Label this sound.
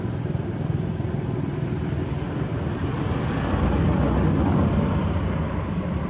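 vehicle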